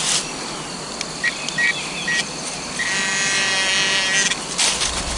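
Metal-detecting pinpointer probing a dug hole: three short buzzy beeps, then one steady buzzing tone lasting about a second and a half, the signal of a metal target close to the probe tip. A few short scrapes and knocks of digging in soil and dry leaves at the start and about four and a half seconds in.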